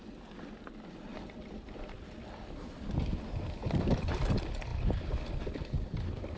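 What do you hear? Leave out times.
2019 Specialized Pitch mountain bike ridden over a rocky dirt trail.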